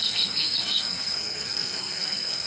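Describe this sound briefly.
A steady high-pitched insect trill, like crickets.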